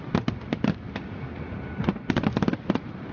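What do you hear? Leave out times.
Aerial fireworks display.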